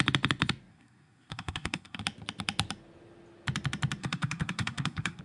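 Typing on a Savage65 mechanical keyboard with lubed Cream-paca linear switches (Cream stems in Alpaca housings, 65 g springs), an FR4 plate and GMK Wavez keycaps. Three fast runs of keystrokes, broken by two short pauses about half a second in and about two and a half seconds in.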